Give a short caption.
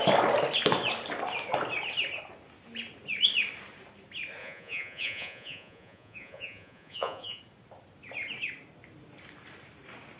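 Ducklings peeping over and over in short high calls while they paddle in a plastic basin of water.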